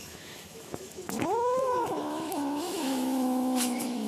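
Kitten growling over a fish it is guarding: one long, drawn-out warning yowl that starts about a second in, wavers at first, then levels off for about three seconds.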